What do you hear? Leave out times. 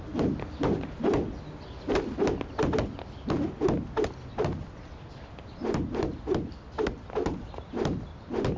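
Repeated sharp whacks of a thin stick swung hard in a wrist-strength drill. A few spaced strikes come first.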